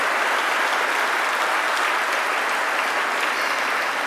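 Audience applause in a hall, steady clapping from a large seated crowd.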